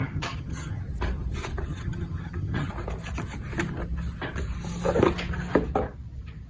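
Cardboard board-game parts being handled: the printed game board scraping against the box as it is slid and lifted out, with light rubbing and small clicks and a couple of soft knocks about four and a half to five and a half seconds in.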